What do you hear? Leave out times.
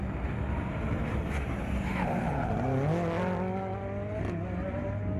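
Ford Fiesta R5 rally car's turbocharged four-cylinder engine revving hard through corners, the pitch climbing and dropping again and again with gear changes.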